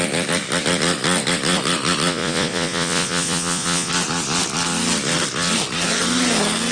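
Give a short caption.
Gas string trimmer engine running under throttle while cutting grass, its pitch rising and falling as the throttle is worked.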